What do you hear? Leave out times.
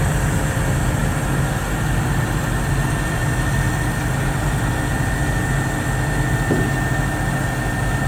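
Hardinge HLV-H super-precision toolroom lathe running: a steady motor and drive hum with a high steady whine.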